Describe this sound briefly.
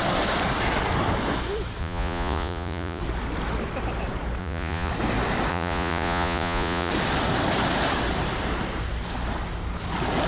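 Sea waves breaking on a beach, the surf swelling loud a few times and easing between, over a steady low wind rumble on the microphone.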